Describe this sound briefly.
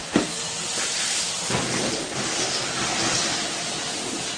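Numatic Henry vacuum cleaner running, its hose and metal wand sucking up sawdust from a laminate floor.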